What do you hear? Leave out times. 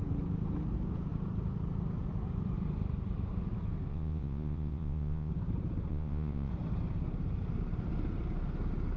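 Motorcycle engine running steadily while riding slowly in traffic, its pitch rising and falling a little with the throttle, amid the noise of other motorcycles and cars.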